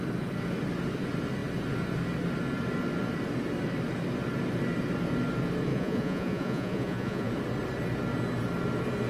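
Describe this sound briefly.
Walter Helitronic CNC tool and cutter grinder running a warm-up program: a steady mechanical whir with a few faint high-pitched whines over it.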